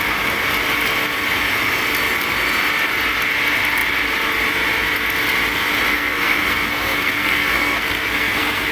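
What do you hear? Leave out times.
Circular-saw sawmill line running steadily: its electric motors, spinning saws and chain conveyors make a dense, even machine noise with a few held tones under it.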